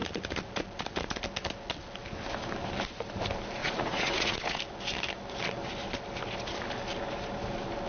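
A deck of playing cards being riffle-shuffled: a rapid run of card flicks for about the first two seconds, then a few seconds of softer rustling as the cards are handled and gathered.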